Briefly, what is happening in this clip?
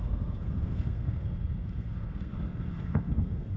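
Firework shells bursting in the distance.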